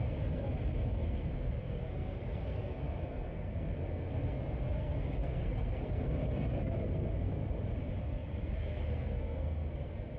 Tamsui, New Taipei City - Guandu Bridge
Guandu Bridge, Contact microphone fixed on the road surface of the bridge, Zoom H4n+Contact Mic.
New Taipei City, Taiwan